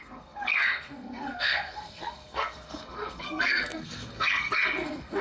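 Small dog, a black-and-tan Pomeranian, barking in short, sharp yaps, about eight of them, roughly one a second.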